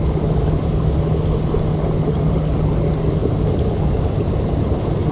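Steady rain noise, with a low steady hum that stops about three seconds in.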